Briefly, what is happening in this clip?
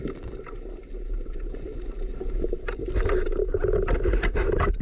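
Underwater ambience picked up by an action camera in its waterproof housing.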